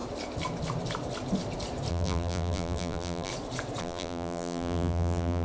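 Bamboo tea whisk (chasen) swished through hot water in a thick tea bowl: a quick, even scraping of about five strokes a second that dies away near the end. This is the rinse that warms the bowl and checks the whisk's tines for breaks.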